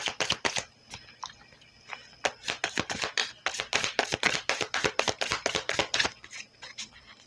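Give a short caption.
A tarot deck being shuffled by hand.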